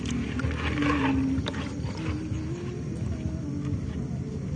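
A hand stirring live rice-field eels in a bucket with a little water: quiet wet handling sounds with a few light clicks. A faint wavering hum runs behind it.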